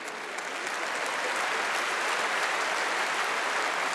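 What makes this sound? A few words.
audience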